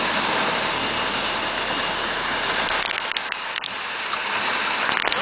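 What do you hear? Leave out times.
Land Rover Series III engine idling under a steady hiss.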